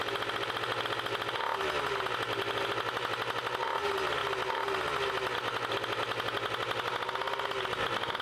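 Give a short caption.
Two-stroke scooter with a Yasuni C21 Sport Pro expansion exhaust being started from cold after standing two weeks.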